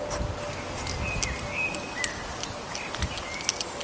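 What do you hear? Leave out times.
Hedgehog crunching food from a hand: a run of quick, sharp chewing clicks in irregular clusters.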